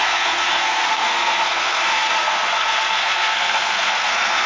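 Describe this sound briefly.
Detroit Diesel Series 60 12.7-litre turbocharged diesel engine of an MCI 102-DL3 coach idling steadily, heard close up at the rear engine compartment.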